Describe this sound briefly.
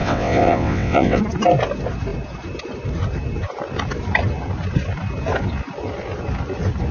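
Clicks and knocks of locking pliers and metal parts being handled as a small engine's rubber fuel line is clamped off at the carburetor.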